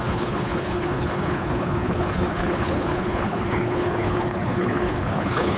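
Electric multiple-unit train pulling slowly into a station platform: a steady running noise with a low hum, and a single sharp click near the end.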